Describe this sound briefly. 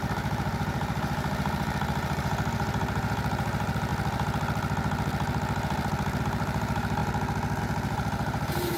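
Single-cylinder stationary diesel engine running steadily, driving a table circular saw.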